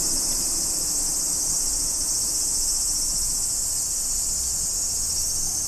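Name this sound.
insects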